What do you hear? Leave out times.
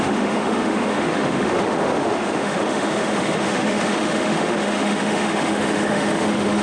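Small engine of a railway inspection trolley running steadily at low revs.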